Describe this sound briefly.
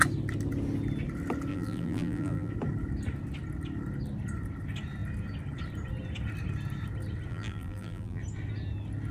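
Outdoor pond ambience: birds calling over a steady low hum.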